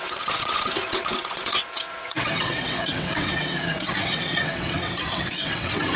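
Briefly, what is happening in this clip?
Metal wire whisk stirring a liquid cream-and-egg custard base in a stainless steel saucepan, the wires scraping and ticking rapidly against the pan.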